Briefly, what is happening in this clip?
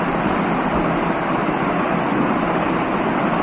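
Steady background hiss, an even level of noise with no strokes or changes in it.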